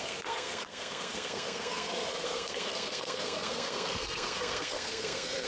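Shallow rocky stream running and trickling steadily, with a single sharp knock about a second in.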